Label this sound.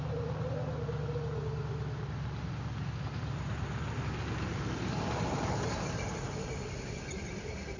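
vehicle engine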